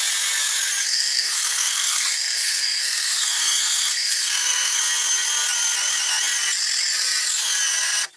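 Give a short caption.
Angle grinder running on the steel chassis rail to grind off rivet heads, its whine shifting in pitch as it loads up and stopping several times between cuts.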